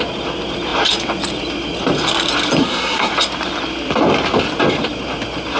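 Boots stepping slowly on wooden floorboards, a knock or creak about once a second.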